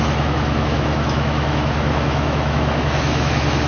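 Steady rushing hiss of a bench-mounted oxygen-propane lampworking torch flame heating a borosilicate glass rod, over a steady low hum; the hiss grows a little brighter about three seconds in.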